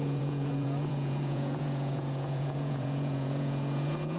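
Dodge Ram diesel pickup's engine running at high, steady revs under full load as it drags a truck-pull sled, its pitch lifting slightly near the end.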